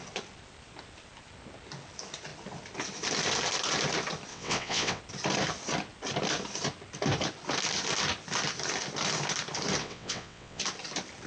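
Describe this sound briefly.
Kaytee Clean & Cozy paper bedding being poured from its plastic bag into a plastic cage base.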